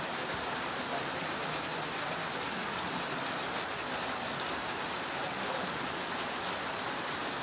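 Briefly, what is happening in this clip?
Torrential rain falling steadily on a wet road: a dense, even hiss with no let-up.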